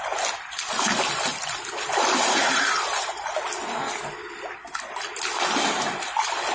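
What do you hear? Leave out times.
Water sloshing and splashing in an above-ground frame pool as a bather moves through it, coming in irregular surges.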